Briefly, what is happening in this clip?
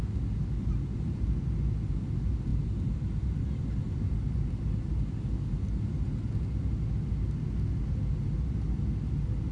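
Airliner cabin noise: a steady low rumble of the jet engines and airflow, heard from inside the cabin.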